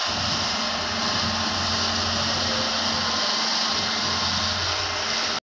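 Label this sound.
excavator engine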